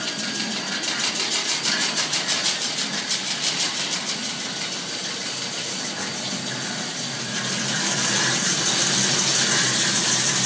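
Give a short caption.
CFS OptiFlour flour-coating machine running: a steady mechanical clatter from its wire-mesh conveyor belt and drives over a motor hum.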